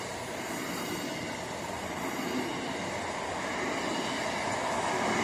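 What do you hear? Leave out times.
Freight train of container wagons passing close by: a steady rumble and rattle of wagons.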